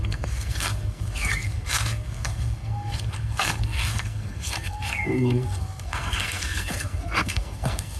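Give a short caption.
Repeated sharp scrapes and knocks of a hoe working dry ground and brush, with a few short bird calls.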